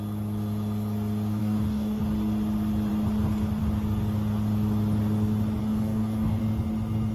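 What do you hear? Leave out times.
The twin Garrett TPE331-12 turboprops and propellers of a Metro 23, heard from inside the cockpit during the ground roll after landing. They make a loud steady drone with a low buzzing tone.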